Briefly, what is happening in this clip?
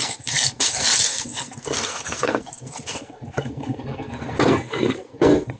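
Plastic wrapping rustling and crinkling as the keyboard is pulled out of its bag.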